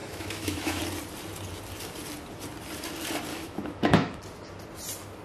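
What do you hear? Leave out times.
Paper rustling into a plastic pedal bin.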